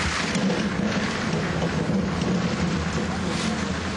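Steady machine noise: an engine running with a constant low hum under a broad hiss.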